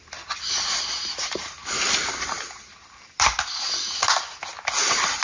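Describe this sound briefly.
Handling noise from a small plastic DJI Mini 4K drone as it is turned over and unfolded in the hands.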